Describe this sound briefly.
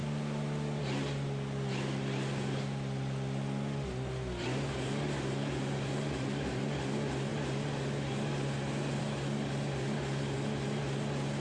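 A tractor's diesel engine running at a steady pitch.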